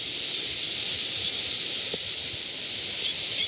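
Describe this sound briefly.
Steady rushing wind with the wash of surf, the wind buffeting the phone's microphone in a low uneven rumble.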